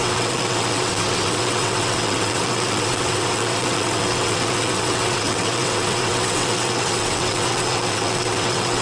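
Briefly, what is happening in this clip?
Steady hum and hiss of reef aquarium pumps and equipment running, unchanging throughout.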